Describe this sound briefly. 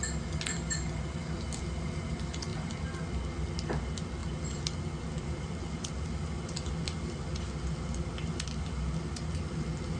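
Scattered light clicks of wooden chopsticks against a plate and the metal grill pan, over a faint steady hum.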